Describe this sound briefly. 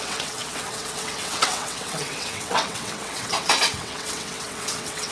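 Steady sizzling hiss of food cooking in a pan on a portable gas stove, with a faint steady hum underneath. Chopsticks and tongs clink and tap against plates and plastic containers several times.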